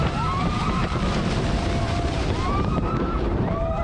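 Wind buffeting the microphone on a moving water-coaster boat ride. Over it come several high cries that rise and fall, like riders screaming, one near the start, one midway and one near the end.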